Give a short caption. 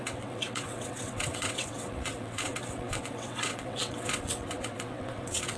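A person eating rice and pork by hand, close to the microphone: chewing with many small, irregular mouth clicks and smacks, over a steady low hum.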